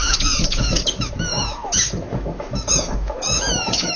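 Rapid high-pitched squeaky chirps, each sliding down in pitch, several a second with short breaks between runs.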